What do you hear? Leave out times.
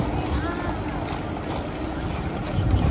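Outdoor city-street ambience.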